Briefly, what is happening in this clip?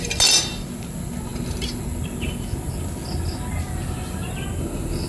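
A metal knife clinking and tapping against a hard surface.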